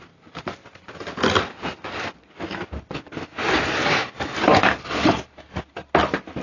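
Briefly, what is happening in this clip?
Cardboard box and plastic wrapping rustling and scraping as a plastic-wrapped machine in molded pulp end caps is slid out of the box by hand. The noises come in irregular bursts.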